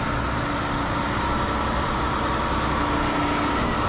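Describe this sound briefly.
Putzmeister 56Z concrete boom pump truck's engine running steadily, a constant hum with several held tones over a low rumble.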